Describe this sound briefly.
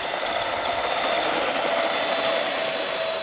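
Electric ducted fans of a radio-controlled Airbus A380 model running up for the takeoff roll: a steady whine over a broad rush of air.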